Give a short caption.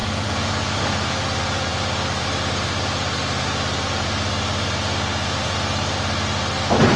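EZ Boardwalk 40 bandsaw mill's engine idling steadily, with three separate sharp thuds.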